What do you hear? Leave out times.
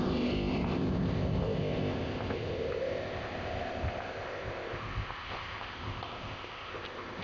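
A Zero 9 electric scooter riding along a street: steady wind and road noise on the chest-mounted microphone.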